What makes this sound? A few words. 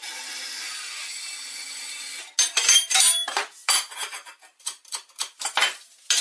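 steel tubing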